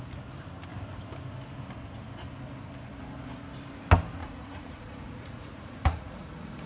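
Three sharp single thumps, unevenly spaced: one right at the start, one about three and a half seconds in and one about five and a half seconds in, over a steady low background noise.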